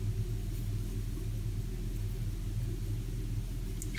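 Steady low background hum with nothing else standing out: room tone.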